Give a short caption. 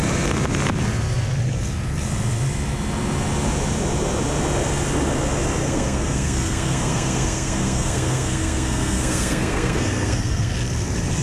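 Sport motorcycle engine running hard at racing speed, its pitch rising and falling again and again as the rider accelerates, shifts and brakes, with a rush of wind noise behind it.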